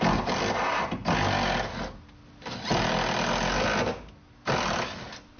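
Cordless impact gun hammering a seat-belt anchor bolt tight, in four bursts of about a second each with short pauses between.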